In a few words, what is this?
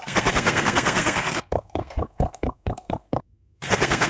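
toy train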